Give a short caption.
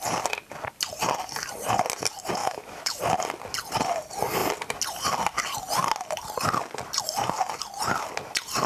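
Close-miked crunching and chewing of colourful mini candies: a dense, irregular run of sharp crunches with no pause.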